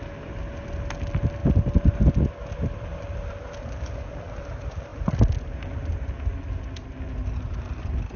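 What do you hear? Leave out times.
A bicycle rolling on asphalt, with wind buffeting the microphone over the tyre and road rumble.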